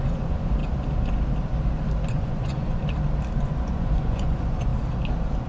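A person chewing bites of frosted coconut carrot cake, with small, short mouth clicks and the odd tap of a plastic fork, over a steady low rumble.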